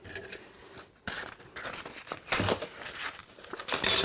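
120-grit sandpaper being folded and cut along the fold with a putty knife: a few short, sharp rasps of tearing paper, the loudest about two and a half and four seconds in.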